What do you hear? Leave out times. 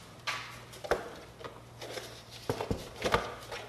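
Tools and parts being handled: a string of light knocks, clicks and clatters.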